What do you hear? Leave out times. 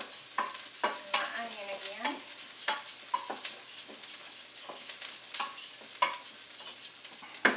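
Long grain and wild rice being stirred as it browns in a saucepan.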